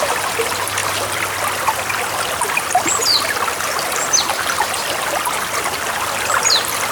early evening in the swamp near Utena (Lithuania)